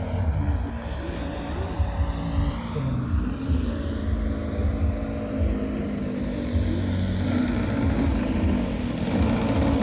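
Radio-controlled model plane's EME 60cc single-cylinder two-stroke petrol engine with a canister muffler, running throttled back on the approach to land. The faint drone wavers up and down in pitch and grows louder near the end as the plane comes down close.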